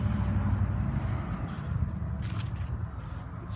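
Low, steady vehicle engine rumble that fades away, with brief rustles of the phone being handled twice near the end.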